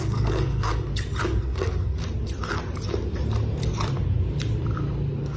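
Close-up crunching of someone chewing raw green mango, a quick run of crisp crunches about two to three a second.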